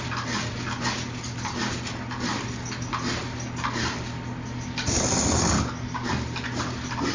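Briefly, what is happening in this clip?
Small electric motor and gears of an Air Swimmers flying shark toy's tail drive whirring and clicking in a rapid mechanical patter over a steady low hum.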